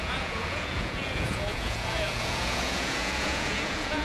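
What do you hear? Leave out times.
Street traffic noise.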